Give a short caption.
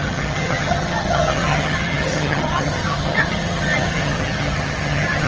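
Steady low engine hum from parked food trucks, under indistinct crowd chatter.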